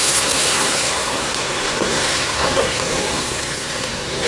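Beef stock hitting a hot cast-iron Dutch oven of fried onions and tomato paste, sizzling steadily as the pan is deglazed, while a spatula stirs it through.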